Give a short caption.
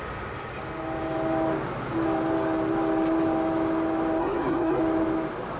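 Train horn sounding three blasts over the rumble of a moving train.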